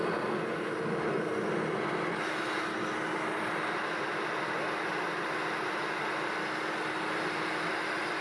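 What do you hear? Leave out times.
Wet/dry shop vacuum running as a blower, its hose pushing air through the car's EGR port: a steady motor whine over rushing air.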